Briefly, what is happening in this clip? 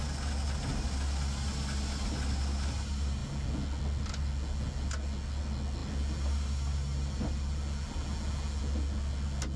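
Boat engine running steadily with the boat under way, a constant low drone under the rush of wind and wake water.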